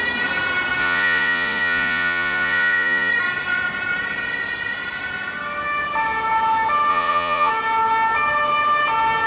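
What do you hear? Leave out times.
Two-tone emergency sirens: a police car's siren alternating between two high notes.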